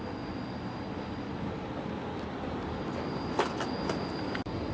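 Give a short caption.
Passenger train running along the track, heard from inside a Skyline dome car: a steady rumble of wheels and car body.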